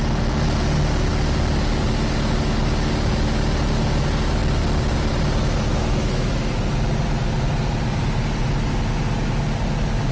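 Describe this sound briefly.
Light aircraft's piston engine and propeller heard from inside the cockpit in flight: a loud, steady drone with airflow noise. There is no change in power.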